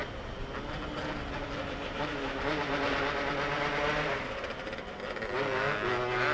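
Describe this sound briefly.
Yamaha RX-King's two-stroke single-cylinder engine pulling hard on the move.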